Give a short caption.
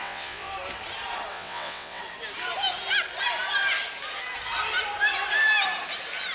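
A basketball bouncing on a gym court amid crowd voices.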